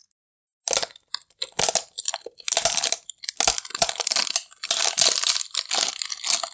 Sound effects > Objects / House appliances
sounds of bones breaking with eggshell crackings used audacity playing with pitches and speed, but most importantly: playing with the EQ filter, the main element of adding bass boost to your sound designs.